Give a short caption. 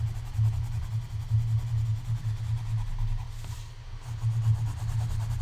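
Coloured pencil shading back and forth on sketchbook paper: a continuous scratchy rubbing that swells and falls with each stroke.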